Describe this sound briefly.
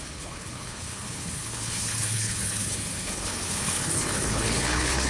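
Roadside street traffic rumbling.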